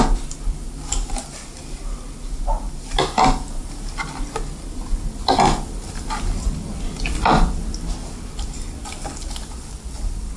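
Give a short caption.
A mixing utensil knocking against a glass bowl while stirring a thick, wet slime mixture.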